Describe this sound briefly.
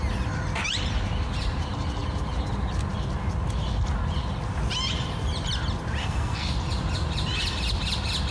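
Wild birds calling in the background.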